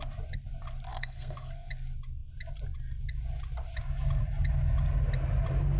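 A car driving, with a steady low road rumble that grows louder near the end. Over it runs a light, regular ticking about three times a second.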